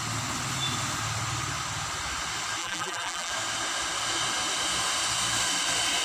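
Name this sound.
engine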